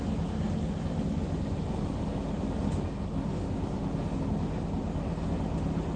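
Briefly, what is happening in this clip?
Steady running noise of a regional passenger train heard from inside the carriage: a constant low rumble of the train moving along the track.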